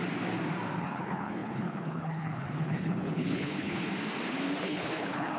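Demolition derby cars' engines running and revving, with a steady crowd din underneath.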